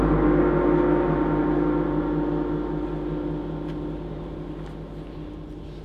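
A flat metal gong, hung from a cord held in the hand, ringing after a single strike and slowly dying away.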